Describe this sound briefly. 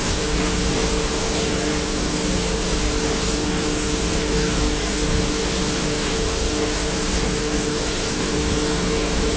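Steady hiss and hum of the recording's background noise.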